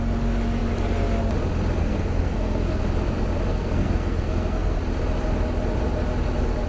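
BMW R 1250 GS Adventure boxer-twin motorcycle under way at a steady speed: an even engine drone with wind and road rush over it. A faint steady whine in the sound changes pitch about one and a half seconds in.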